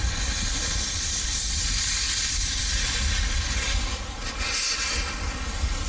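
Isle of Man Railway steam locomotive venting steam: a loud hiss that starts suddenly and carries on, over a steady low rumble.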